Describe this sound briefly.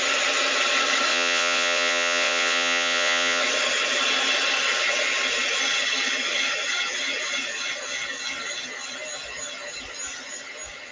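Handheld heat dryer switched on abruptly and blowing steadily, a hiss with a high whine, drying wet watercolour paint.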